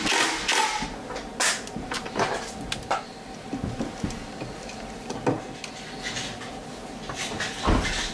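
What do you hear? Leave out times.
Sharp clicks and knocks of hand tools and hardware being handled at a battery bank's terminals.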